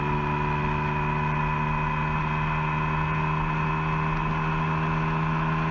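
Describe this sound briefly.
KTM RC 390's single-cylinder engine at full throttle near top speed, with steady wind rush.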